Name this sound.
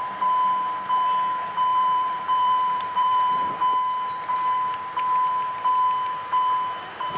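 crossing bell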